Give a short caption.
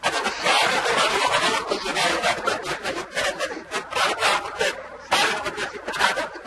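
Speech: a man lecturing in phrases broken by short pauses, over a faint steady low hum.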